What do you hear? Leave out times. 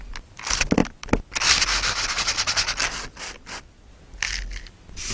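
Paper crackling and rubbing: a run of sharp crackles and clicks.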